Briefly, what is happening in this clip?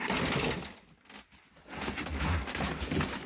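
A plastic shop-vacuum canister full of sandy dirt being handled and shifted: irregular scraping, rustling and plastic knocks.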